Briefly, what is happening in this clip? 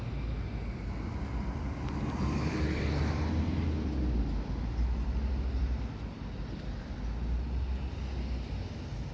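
Street traffic: a vehicle passes close by.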